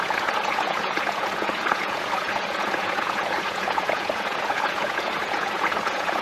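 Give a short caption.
Small spring creek flowing steadily over rocks, trickling and splashing down a shallow cascade.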